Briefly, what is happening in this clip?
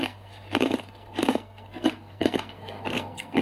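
Hard ice being chewed in the mouth.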